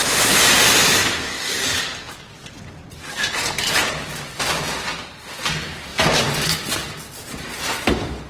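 Industrial bakery oven noise: bursts of hissing and metal clattering with thuds, and a sharp bang near the end.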